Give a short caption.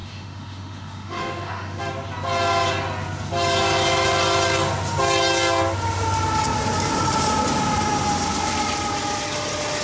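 A Union Pacific intermodal freight train approaches and passes.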